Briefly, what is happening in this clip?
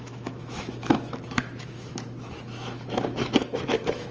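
A cardboard shipping box being opened and unpacked by hand: irregular scraping, tearing and rustling of cardboard and packaging, over a steady low hum.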